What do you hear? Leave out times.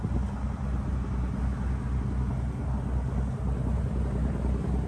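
Boat engine running steadily under way, a low drone, with water rushing past the hull.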